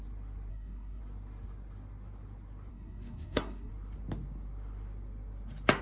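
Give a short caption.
A kitchen knife chopping through raw peeled potatoes and striking a wooden cutting board.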